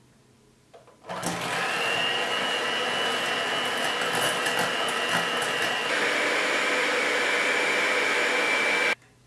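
Midea electric hand mixer running, its beaters whisking egg yolks and sugar in a stainless steel bowl, with a steady high motor whine that drops a step in pitch partway through, then stops. A short sharp click follows near the end.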